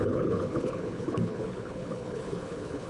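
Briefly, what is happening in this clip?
A scuba diver's exhaled bubbles rushing out of the regulator, heard underwater.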